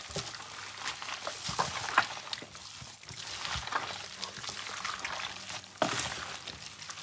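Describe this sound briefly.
Raw chicken pieces in a wet marinade squelching and slapping as a gloved hand mixes them around a plastic tub, in irregular bursts.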